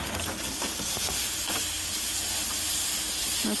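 Plastic pulk sled dragged over thin snow, a steady hissing scrape, with a few light crunches under the man's steps.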